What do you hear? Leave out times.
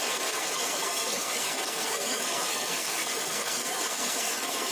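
Heavy rain falling steadily on a zinc sheet roof, a dense, even hiss of drops with no letup.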